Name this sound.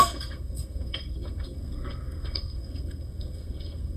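ice in glass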